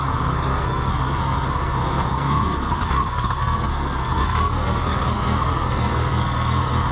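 Case VAC tractor's four-cylinder gasoline engine running steadily at low speed, its note shifting about a third of the way in and again near the middle.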